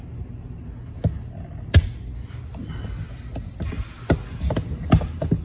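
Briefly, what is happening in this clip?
Steel flat-blade screwdriver clicking and scraping in the stripped centre screw of a Honda GX120 recoil starter as the screw is worked loose, with irregular sharp metallic clicks and taps.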